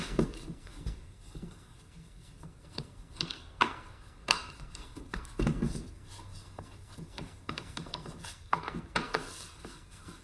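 A screwdriver backing screws out of a plastic pet dryer housing and hands handling the plastic shell: scattered small clicks, knocks and rubbing scrapes.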